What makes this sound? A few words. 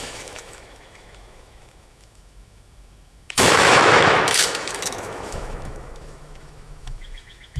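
shotgun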